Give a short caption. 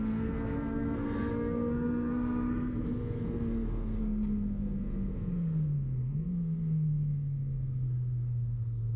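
Honda Civic Type R EP3's 2-litre four-cylinder engine heard from inside the stripped race car's cabin.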